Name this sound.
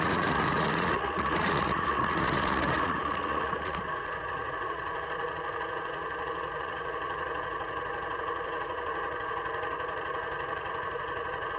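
ATV engine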